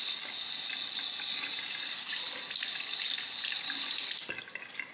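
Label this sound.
water faucet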